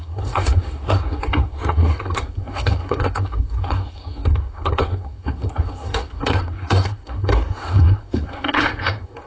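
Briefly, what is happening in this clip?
Rapid, irregular clicks and taps of a screwdriver and fingers working on a Schutt F7 football helmet's plastic shell and face mask as the face-mask screws are fitted into their T-nuts.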